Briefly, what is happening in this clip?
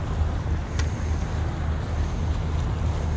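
Steady low drone of a passing river barge's diesel engine.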